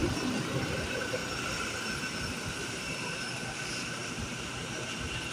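Toyota Fortuner engine idling steadily with the hood open, a constant, even running noise.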